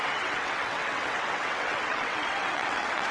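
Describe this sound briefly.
Large audience applauding steadily.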